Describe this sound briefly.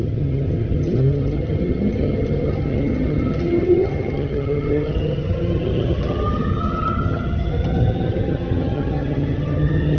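Lille VAL rubber-tyred automated metro train pulling away from a station.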